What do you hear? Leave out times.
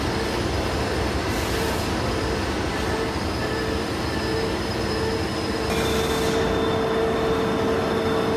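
CNC lathe running with its spindle turning the steel bar at about 636 rpm, a steady machine noise with a faint tone.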